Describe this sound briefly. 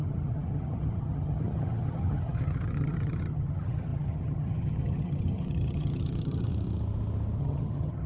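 Harley-Davidson V-twin motorcycle engine running steadily under way, a low rumble with its pitch rising several times as the rider opens the throttle.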